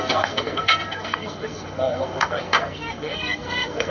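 A handful of sharp knocks or claps, the two clearest about two and a half seconds in, among the high-pitched calls and chatter of players on a softball field.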